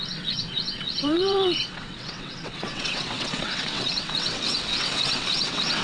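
A small bird chirping in quick runs of short high notes, about four or five a second, pausing for a moment in the middle. About a second in, one short voice-like call rises and falls in pitch.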